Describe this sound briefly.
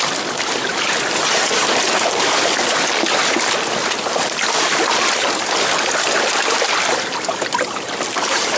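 Water rushing and splashing along a kayak's hull as it moves through choppy sea, coming in uneven surges with small slaps and drips.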